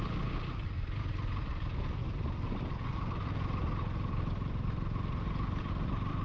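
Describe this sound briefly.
A vehicle running steadily, with a heavy low engine rumble and a rushing noise over it.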